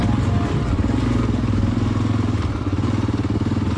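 Honda NX650 Dominator's single-cylinder four-stroke engine running steadily under load while the bike rides a rocky dirt track.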